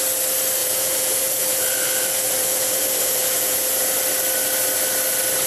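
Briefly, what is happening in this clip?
Scroll saw running steadily with a fine number 7 blade cutting slowly around a curve in a thin wooden blank, a constant motor hum under the even buzz of the reciprocating blade.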